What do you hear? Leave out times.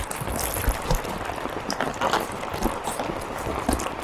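Self-heating hot pot bubbling and hissing steadily as its heating pack boils the water under the plastic bowl.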